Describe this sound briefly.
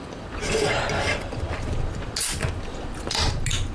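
Eating sounds.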